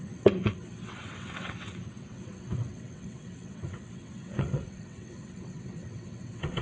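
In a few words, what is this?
kitchen utensils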